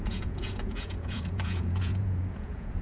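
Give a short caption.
Quick, irregular light clicks and rattles of hand tools and metal parts being worked on a small mower engine during reassembly, over a steady low hum.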